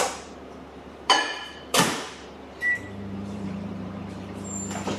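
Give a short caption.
Microwave oven being used: a few door clunks, one short keypad beep.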